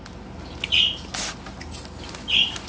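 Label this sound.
pet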